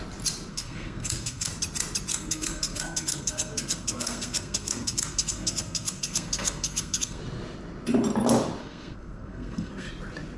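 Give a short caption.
Grooming scissors snipping a schnauzer's coat in long runs of rapid snips, with short pauses between runs. A few louder, brief noises break in between the runs, the loudest things heard.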